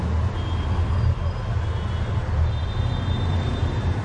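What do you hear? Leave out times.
Road and traffic noise from a moving car: a steady low rumble, with short high-pitched tones breaking in now and then.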